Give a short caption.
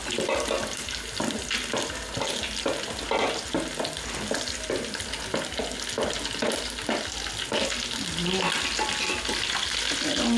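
Browned meat sizzling in a metal pot while sliced onions are scraped off a metal plate into it with a wooden spatula: a steady frying hiss with frequent irregular knocks and scrapes of spatula and plate against the pot.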